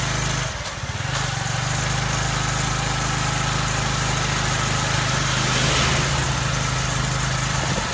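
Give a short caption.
Motorcycle engine pulling a sidecar taxi, running steadily at low road speed with a low hum, heard from the sidecar seat.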